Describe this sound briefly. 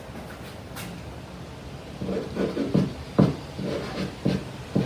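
Charcoal stick scratching across canvas in quick hatching strokes.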